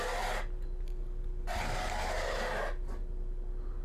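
Two audible breaths close to the microphone, a short one and then a longer one, over a faint steady hum.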